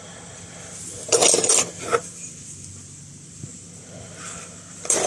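Metal Geiger counter tubes clinking and rattling against each other as they are handled in a box, in two short bursts: about a second in, and again near the end.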